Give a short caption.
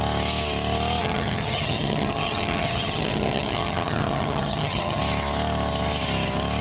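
Backpack brush cutter's small petrol engine running at high speed while cutting long grass, its pitch wavering up and down as the load changes.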